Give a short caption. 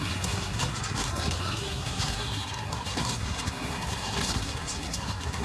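Busy street traffic of auto-rickshaws and other vehicles with engines running, a steady rumble, broken by three short horn beeps.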